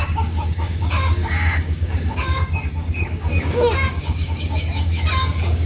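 Chickens clucking, with short calls now and then, over a steady low hum.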